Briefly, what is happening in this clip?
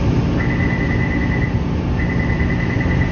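Steady machine hum and rumble, like a fan motor running.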